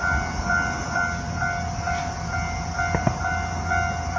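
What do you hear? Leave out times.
Japanese railway level-crossing alarm bell ringing, a fast, even, repeating ding over a low rumble, warning of an approaching train.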